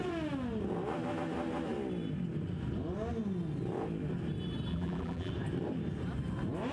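Several motorcycle engines idling at a start line, with riders blipping the throttle: about five revs that rise and fall back in pitch, a sharp one at the start, a longer held one a second or so in, and another near the end.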